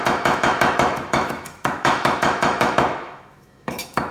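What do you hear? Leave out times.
A cleaver mincing small shrimp on a wooden cutting board: a few single chops.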